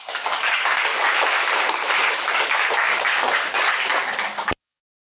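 Audience applauding, starting just after the opening and cut off abruptly about four and a half seconds in.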